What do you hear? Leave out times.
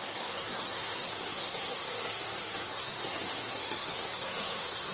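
Caterpillar 3306DI turbocharged inline-six diesel engine idling steadily with an even, rapid firing pulse.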